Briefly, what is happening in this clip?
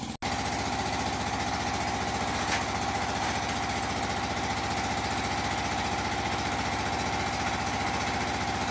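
Engine-driven brick-making machine running steadily while it moulds clay into bricks: a steady whine over a low engine drone.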